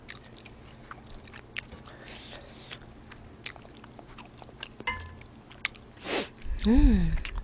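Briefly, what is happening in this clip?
Close-miked eating of udon noodles and broth: quiet chewing and slurping with small clicks of a ladle and chopsticks against the bowl.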